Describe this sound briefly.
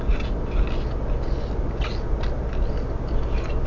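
Silicone spatula scraping fragrance-oiled dendritic salt out of a small glass bowl.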